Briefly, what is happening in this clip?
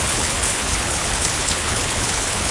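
Steady rainfall: a dense patter of raindrops, with many single drops ticking through it.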